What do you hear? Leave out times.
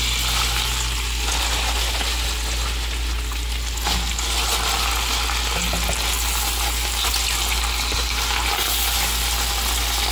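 Sweet potato greens sizzling in hot butter and garlic in an enamelled cast-iron Dutch oven, a steady hiss, while they are tossed with a wooden spoon. A few short knocks of the stirring come through.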